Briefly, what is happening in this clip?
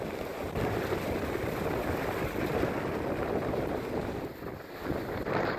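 Typhoon-force wind blowing hard and buffeting the microphone, surging and easing in gusts.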